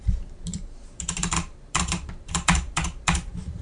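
Computer keyboard keys being pressed in irregular clusters of clicks, with short pauses between them.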